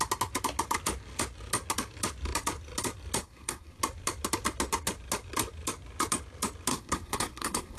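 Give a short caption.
Two Beyblade Burst spinning tops clashing again and again in a plastic stadium.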